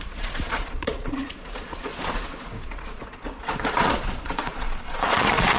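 Gift wrapping crinkling and tearing as a present is unwrapped by hand, in irregular rustles that grow louder about four and a half seconds in.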